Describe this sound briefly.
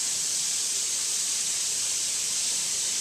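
Flour-dredged pork country-style ribs frying in oil in a skillet, a steady high sizzle throughout.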